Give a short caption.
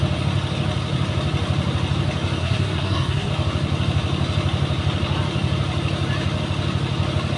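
Self-loader truck's diesel engine running.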